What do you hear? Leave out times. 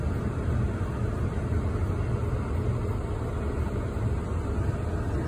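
Car driving on snow-covered roads, heard from inside the cabin.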